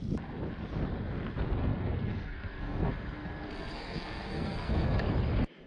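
Wind buffeting the camera's microphone: a rough, fluctuating low rumble that stops suddenly near the end.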